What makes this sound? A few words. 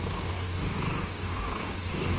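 cat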